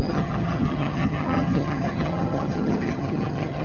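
Passenger train's coaches moving along the track, with steady wheel-on-rail running noise and clatter, heard close up from an open coach doorway.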